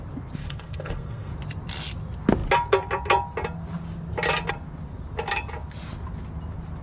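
Ratchet wrench clicking and metal clinking in a few short bursts, some clinks ringing briefly, as a drain plug is run back in and tightened on the underside of a Kubota mini excavator after the oil has drained.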